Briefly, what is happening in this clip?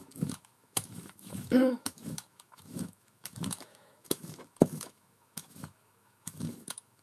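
A small hand brayer rolled back and forth over wet peach paint on a paper page, giving irregular sticky ticks and clicks with each pass.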